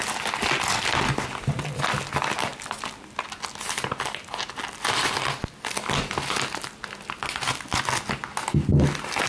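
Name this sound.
plastic packaging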